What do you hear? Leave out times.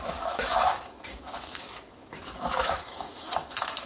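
Wooden slotted spatula stirring and scraping sugar-crusted peanuts around an aluminium pot.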